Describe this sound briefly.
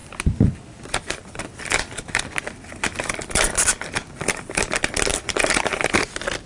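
Crinkling and rustling of a plastic Lego Minifigures blind-bag packet being handled and opened, with quick crackly clicks and a few soft knocks.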